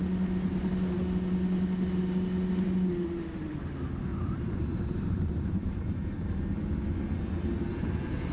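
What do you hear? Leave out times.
Racing kart engine heard from onboard, held at high revs.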